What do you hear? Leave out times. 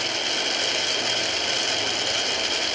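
Heavy rain beating on a moving car's windshield and roof, heard from inside the cabin as a loud, steady hiss over a low engine hum.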